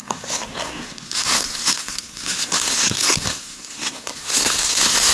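Someone pushing on foot through dry scrub: leaves and brush crunching and crackling against clothing and underfoot, rising in three waves, with a few sharp twig snaps.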